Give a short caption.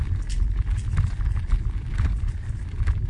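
Wind rumbling on the microphone while riding a bicycle along a gravel trail, with the tyres crunching and many small clicks and rattles from bumps over the stones.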